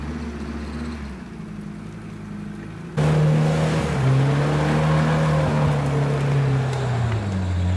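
UAZ-469 off-roader's engine running at moderate revs. About two and a half seconds in it suddenly revs hard as the wheels spin and throw mud, then the pitch sags and drops as it labours through the mud.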